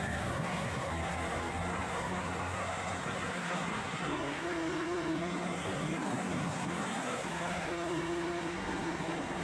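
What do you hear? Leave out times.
Two-car Class 158 diesel multiple unit pulling away.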